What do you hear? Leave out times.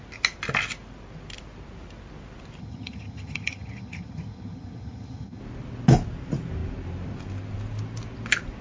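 Raw eggs cracked by hand into a stainless steel bowl: crisp snaps and crackles of eggshell breaking and being pulled apart, in two clusters.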